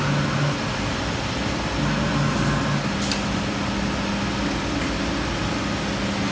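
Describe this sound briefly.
Makino sinker EDM machine running with a steady hum and a low drone, with a few faint clicks scattered through it.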